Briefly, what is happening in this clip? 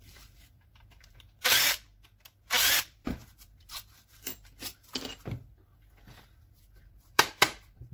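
Parts of a Makita 9237C polisher being handled during disassembly: scattered clicks, knocks and clatter of metal and plastic pieces taken apart and set down on a hard floor.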